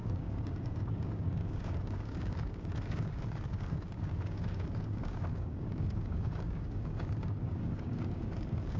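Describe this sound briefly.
Cabin sound of a VW 1.9 turbodiesel car on the move: a steady low engine drone with tyre noise over a gravel road.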